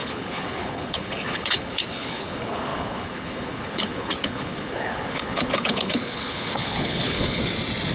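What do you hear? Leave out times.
Sharp plastic and metal clicks and knocks as an Instantvap Compact oxalic acid vaporizer is handled and set into a hive entrance.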